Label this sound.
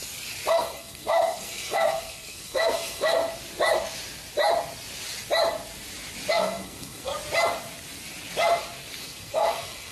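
dog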